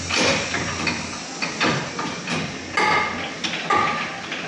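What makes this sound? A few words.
metal tools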